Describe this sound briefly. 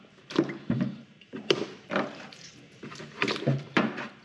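Live abalone being dropped one after another into a bucket of water: a series of irregular clunks and splashes.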